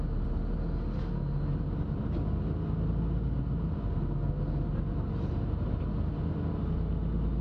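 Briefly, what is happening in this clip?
Inside a LiAZ-5292.65 city bus under way: the diesel engine running and pulling.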